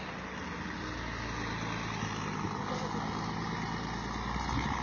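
Heavy dump truck's diesel engine running steadily, getting a little louder near the end.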